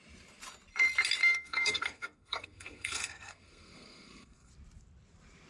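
Steel carrier bearing cups and shims clinking against each other and the cast-iron Dana 30 differential housing as they are lifted out by hand. Several light metallic clinks fall in the first half, and a fainter one comes near the end.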